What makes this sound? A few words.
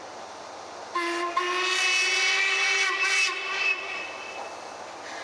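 steam whistle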